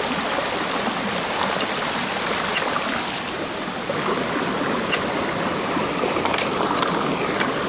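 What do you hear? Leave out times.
Shallow rocky stream flowing steadily. A few sharp clicks come from the metal poles of a folding camp table as they are fitted together.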